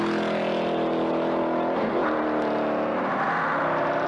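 Ford Mustang's engine revving at high rpm under acceleration. The pitch dips briefly about two seconds in, then climbs again.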